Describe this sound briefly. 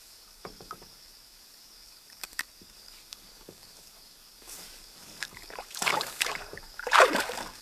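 Canoe paddle strokes in calm lake water: the blade dipping and pulling, with splashes and drips.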